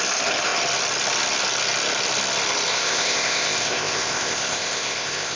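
Drill press running a quarter-inch side-cutting (roto-zip) bit that is routing a ragged slot sideways through a rocket body tube. The sound is steady and slowly fades.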